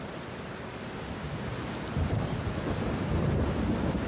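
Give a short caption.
Steady rain with thunder rumbling again and again.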